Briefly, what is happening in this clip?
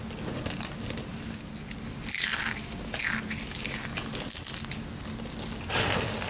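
Dry, hard soap curls being crushed in the hands and raked through with the fingers: crisp, irregular crunching and crackling that comes in clusters, with a few louder bursts.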